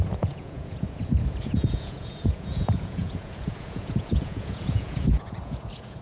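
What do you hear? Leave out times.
A large flock of bramblings in flight, short high chirps scattered throughout. Under them runs a string of irregular dull thumps.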